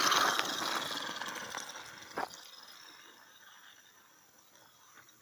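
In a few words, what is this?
RC car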